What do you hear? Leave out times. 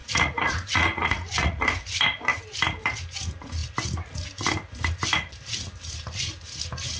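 Garlic, cumin and black peppercorns being crushed and ground on a grooved stone grinding slab (sil) with a stone roller (batta).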